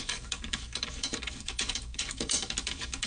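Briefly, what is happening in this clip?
Metal drum tension rods being threaded by hand into the lugs of a 10-inch tom: a run of small metallic clicks and ticks, with louder clusters of clinking every so often as rods and washers are handled against the hoop.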